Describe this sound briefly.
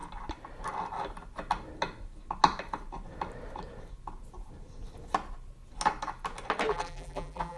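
Hex key turning a grub screw into the pedal hinge of a KingSong KS18XL electric unicycle.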